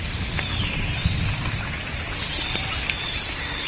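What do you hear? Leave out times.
Riverside forest ambience: many small birds chirping over a steady high insect drone.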